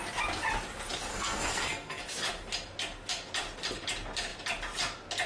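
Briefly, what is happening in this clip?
Steel engine crane being handled and taken down: squeaks and metal clatter.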